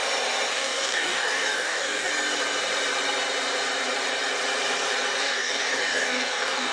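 DeWalt abrasive chop saw running steadily as its cutoff wheel grinds through steel exhaust pipe, a continuous whine with grinding.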